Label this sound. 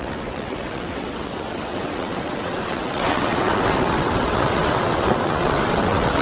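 ocean surf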